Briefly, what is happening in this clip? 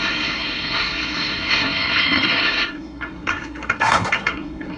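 78 rpm shellac record on a 1961 Arvin record changer.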